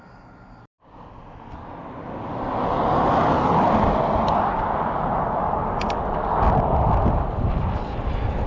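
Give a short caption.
A folding bicycle rolling along a road, with scattered clicks and rattles.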